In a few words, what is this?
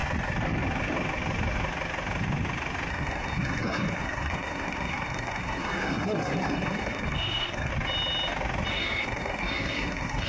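reversing alarm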